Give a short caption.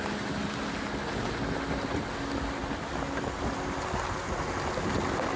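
Nissan Patrol Y60's swapped-in BMW M57 straight-six turbodiesel running steadily under way.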